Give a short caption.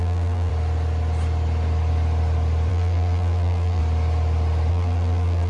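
Vintage early-1980s Artic Breeze 12-inch table fan running on high speed, with a steady motor hum.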